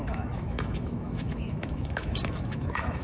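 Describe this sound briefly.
Pickleball paddles striking a plastic pickleball.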